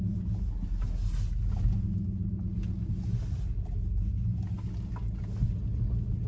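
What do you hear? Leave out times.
Steady low rumble of a Dodge Ram pickup towing a small Daihatsu Hijet truck, heard from inside the towed truck's cab, with tyres running through puddles on wet gravel.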